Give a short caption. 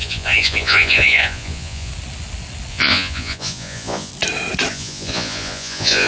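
A man whispering in short, quiet phrases.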